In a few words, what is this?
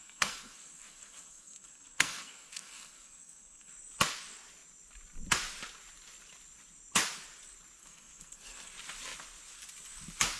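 machete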